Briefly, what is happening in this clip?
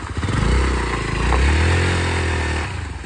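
Royal Enfield Himalayan 450 single-cylinder motorcycle being ridden off-road over a rough track. The engine revs rise and fall again and again, with several abrupt jumps in the sound.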